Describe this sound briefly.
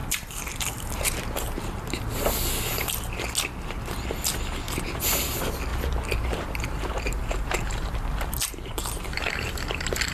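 Close-miked eating: crisp bites into air-fried Vienna sausages and chewing.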